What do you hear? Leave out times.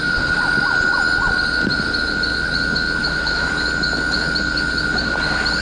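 Night chorus of insects and frogs in the woods: a steady high trilling that pulses with quick even chirps.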